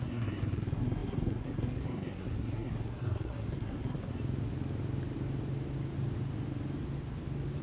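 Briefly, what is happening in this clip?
Lake water lapping the shore under a steady low rumble, with a few faint ticks scattered through it.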